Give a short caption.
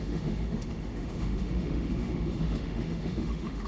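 Freight cars of a manifest train, tank cars and hoppers, rolling past at steady speed. Steel wheels on rail make a continuous low rumble with light clacking, and a few short high squeals come through.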